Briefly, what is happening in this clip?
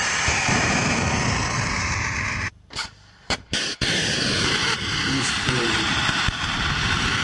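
Rocket exhaust of Bastion coastal defence P-800 Oniks supersonic anti-ship missiles at launch.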